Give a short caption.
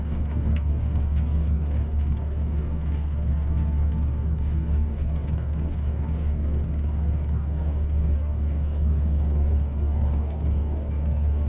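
John Deere 7410 tractor's diesel engine running steadily under load while pulling a 30-foot rotary hoe through the soil, heard from inside the cab.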